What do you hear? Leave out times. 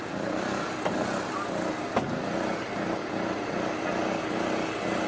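Small petrol engine of a portable hydraulic rescue-tool power unit running steadily while the hydraulic tools work on a car body, with a few sharp knocks.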